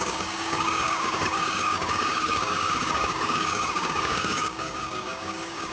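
Electric hand mixer running steadily, its beaters whirring through whipped egg whites as the egg yolks are beaten in; it gets a little quieter about four and a half seconds in.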